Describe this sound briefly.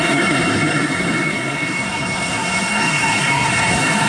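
Mi-8 helicopter's turbine engines and rotor heard from inside the cabin: a loud, steady drone with several high whining tones held over it, dipping slightly in level a couple of times.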